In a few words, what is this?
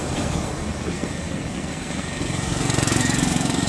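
road traffic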